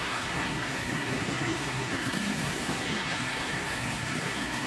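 Hydraulic portable sawmill's engine running steadily at an even speed.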